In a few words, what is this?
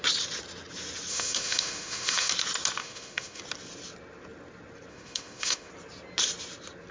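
paper handling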